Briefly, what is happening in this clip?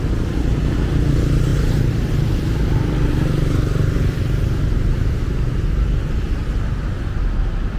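Street traffic on the road alongside.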